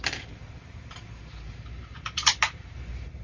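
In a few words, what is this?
air pistol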